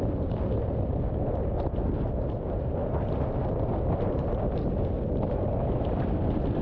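Hurricane eyewall wind buffeting the microphone of a camera mounted on a car roof: loud, steady wind noise heaviest in the low end, with faint ticks of rain striking the camera.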